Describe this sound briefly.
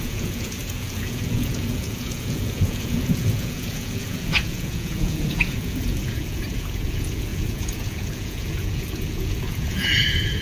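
Steady rain falling on a concrete rooftop, a continuous hiss over a low rumble.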